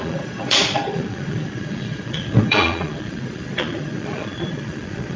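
A sharp click from a handheld gas lighter at the stove burner, then metal knocks as a pressure cooker is set down on the burner grate.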